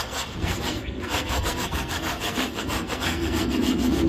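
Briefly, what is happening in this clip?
Steel wool pad scrubbing the soapy inside of a steel offset smoker's cooking chamber.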